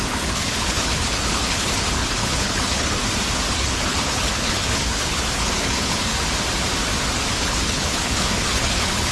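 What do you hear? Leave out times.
Steady, loud rush of a waterfall pouring over a rock ledge into a pool close by.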